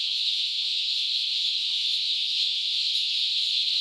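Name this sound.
chicks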